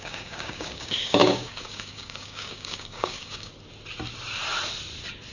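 Plastic cling film crinkling and rustling as it is wrapped and pressed around food on a tray, with a louder crackle about a second in.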